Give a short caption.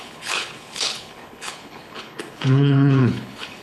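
A person chewing a crunchy mouthful of crisp pan-fried shemaya fish with fresh herbs.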